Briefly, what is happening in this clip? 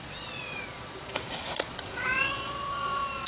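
Stray kittens meowing.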